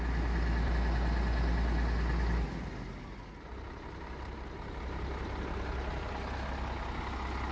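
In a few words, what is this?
truck engine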